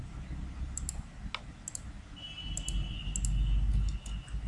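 Computer mouse clicks, single and double, scattered through the moment, with one sharper click about one and a half seconds in. Under them is a low steady background hum, and a faint thin high tone sounds through the middle.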